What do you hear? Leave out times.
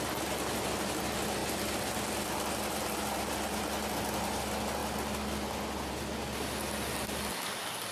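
A train running on its rails.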